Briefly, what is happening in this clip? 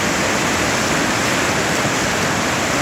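Steady rushing of a large whitewater river rapid in spring high water, about 6000 cfs.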